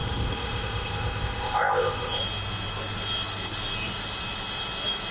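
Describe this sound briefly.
High-speed dental handpiece whining with thin high-pitched tones that swell and fade unevenly as its bur cuts the labial face of an upper front tooth for a crown preparation.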